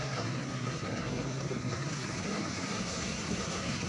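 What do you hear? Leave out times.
Combine harvester running while harvesting wheat: a steady engine drone under the continuous noise of the threshing machinery and grain augers.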